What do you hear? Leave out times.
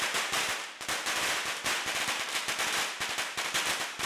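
A 100,000-shot belt of Chinese firecrackers going off in a loud, unbroken rapid crackle of bangs.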